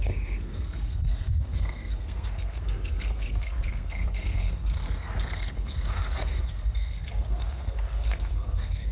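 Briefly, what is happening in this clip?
Outdoor wildlife chorus of rapid, evenly repeated high chirps.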